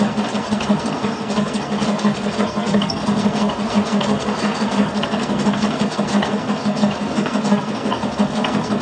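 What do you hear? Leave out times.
Metal lathe running steadily while a thread tap spinning in the chuck hobs worm-gear teeth into a free-turning gear blank: a steady hum with a fast, even rattle of the cut.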